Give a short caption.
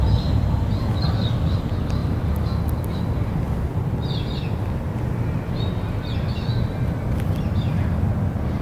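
Steady low background rumble.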